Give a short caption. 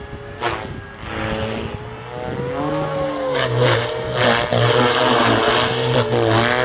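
OXY 4 electric RC helicopter with 320 mm blades flying 3D just above the grass: the motor and rotor whine rises and falls in pitch and loudness as it swings through manoeuvres.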